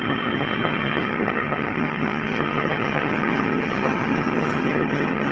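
LHB passenger coaches of an express train running past at speed: a steady rumble of wheels on rail, dense with rapid clicks.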